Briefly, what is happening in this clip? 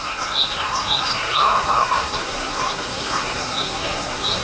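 Outdoor bird ambience: many short, high chirps scattered throughout.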